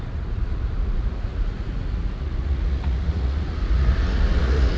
海光新村, East Dist., Hsinchu City - Walking in the old community alley
Walking in the old community alley, traffic sound, Binaural recordings, Sony PCM D100+ Soundman OKM II